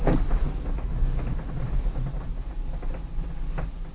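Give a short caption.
Hyundai Terracan's 3.5 V6 engine running at low speed, heard from inside the cabin as a deep, steady rumble.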